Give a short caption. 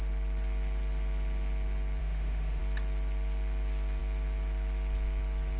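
Steady electrical mains hum and buzz picked up by the recording microphone.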